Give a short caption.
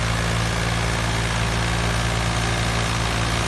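Engine idling steadily with a constant low rumble and hum that does not change in pitch or level.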